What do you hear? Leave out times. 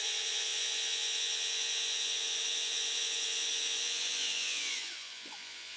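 Drill-driven Vortex Power Mixer paddle stirring heavy plaster in a bucket. The drill's motor whine rises as it spins up, runs steady.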